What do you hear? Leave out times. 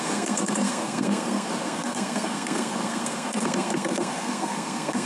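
Computer keyboard keys being typed faintly, in short runs of a few keystrokes with pauses between them.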